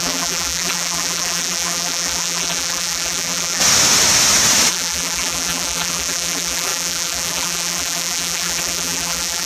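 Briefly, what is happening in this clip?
Waterfall pouring down a grassy rock face, heard close up as a steady, unbroken rush of falling water with a strong hiss.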